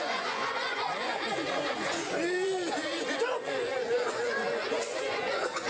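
Jatra stage actor's voice delivering dialogue, with one drawn-out wavering vocal note held about halfway through.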